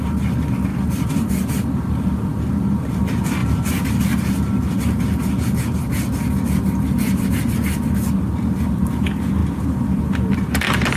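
Watercolour brush scrubbing and stroking across paper, a run of soft scratchy rubs over a steady low hum. About ten and a half seconds in, a brief louder handling noise.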